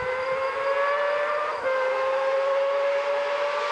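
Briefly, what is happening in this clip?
Honda CBX 1000's air-cooled inline six-cylinder engine accelerating hard toward the listener.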